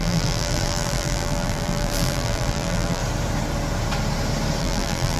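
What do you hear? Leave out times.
Concrete mixer truck's diesel engine running steadily, with a few short hisses of air.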